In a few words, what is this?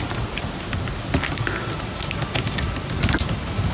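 small parts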